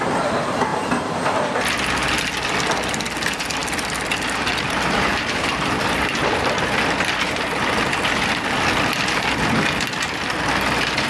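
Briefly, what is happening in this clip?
Steady mechanical clatter of roof-tile factory machinery, thick with rapid clicks and rattles.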